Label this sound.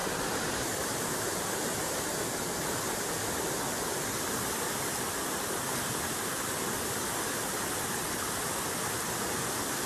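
water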